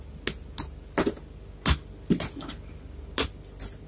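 Small pieces of dry, varnished soap snapped apart between the fingers: a string of short, sharp cracks at irregular intervals, about eight in four seconds, the loudest a little under two seconds in.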